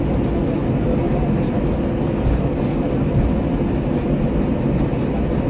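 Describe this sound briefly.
Steady cabin rumble of an Airbus A321 taxiing after landing, its engines at idle, with a faint steady hum.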